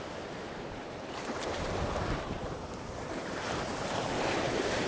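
Surf washing in around the legs in the shallows, with wind buffeting the microphone; the wash swells from about a second in.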